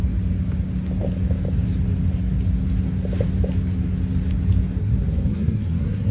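A steady low rumble with a constant hum, and a few faint short squeaks from 17-day-old puppies about one and three seconds in.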